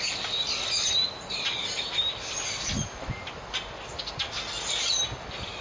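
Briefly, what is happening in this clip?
A flock of blackbirds, common grackles and red-winged blackbirds, chirping and calling at a seed feeder. Many short, high chirps overlap throughout.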